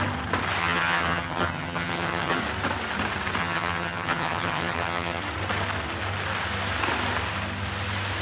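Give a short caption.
A New Year fireworks display launched from a skyscraper's facade, heard as a dense, unbroken barrage of bangs and crackles that merge into one continuous din.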